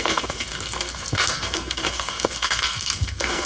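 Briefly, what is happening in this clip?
Bubble wrap crinkling and crackling in irregular sharp snaps as it is pushed, pulled and torn open by feet.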